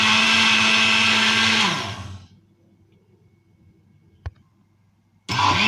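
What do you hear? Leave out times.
Electric countertop blender with a glass jar blending yogurt, gram flour and water.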